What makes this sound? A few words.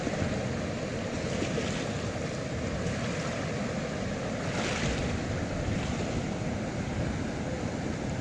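rushing water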